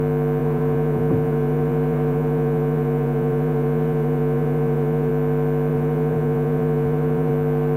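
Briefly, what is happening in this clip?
Steady electrical mains hum from a lecture hall's PA system through the open podium microphone: an unchanging low buzz made of several steady tones.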